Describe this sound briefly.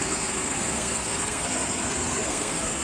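A motor running steadily.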